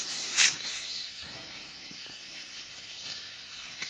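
Steady outdoor background hiss, with a brief loud rustle about half a second in and a sharp click near the end.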